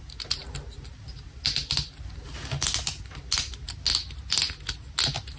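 Stackable plastic fidget blocks clicking as the segments are worked together in the hands: light, irregular clicks, some in quick little clusters.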